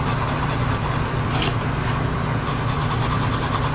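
A fine-nibbed Lamy AL-star fountain pen scribbling on notebook paper, a faint scratchy rub of nib on paper over a low steady hum.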